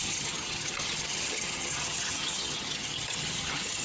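Thin corn-flour-and-egg-coated fish pieces frying in hot oil in a pan, a steady sizzle. Three sharp clicks sound over it: at the start, about a second in, and just past three seconds.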